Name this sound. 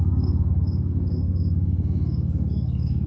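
insect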